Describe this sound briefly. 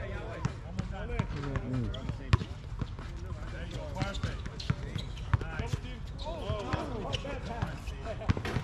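Basketball bouncing irregularly on an outdoor hard court during a pickup game, mixed with players' footsteps and indistinct voices calling out.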